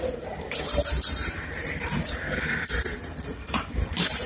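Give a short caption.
Paper rustling and crinkling in irregular short bursts as hands handle and press paper leaves onto a paper-craft cabbage.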